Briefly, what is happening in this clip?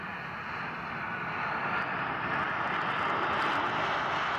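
Embraer E-Jet's twin GE CF34 turbofans running in reverse thrust just after touchdown.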